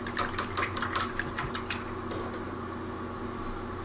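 Rapid, irregular clicks of typing on a computer keyboard, busiest in the first two seconds and thinning out after, over a steady low hum.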